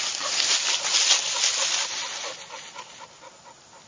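Puppies wrestling on dry fallen leaves: leaf rustling and scuffling with quick panting, dying down over the last second or so.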